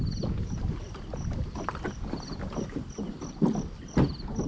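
Wind rumbling on the microphone over small knocks and splashes, with a steady high insect chirp pulsing about three times a second. One sharp knock sounds a little after four seconds in.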